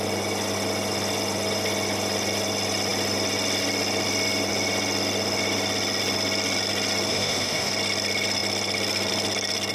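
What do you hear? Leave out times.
Taig micro lathe running steadily, a constant motor hum and whine, while its tool takes a facing cut across a spinning aluminium disc.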